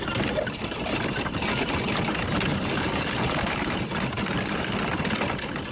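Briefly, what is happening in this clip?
Wooden carriage cart rolling over a dirt track, a steady rumble of wheels with constant small rattles and knocks, with wind.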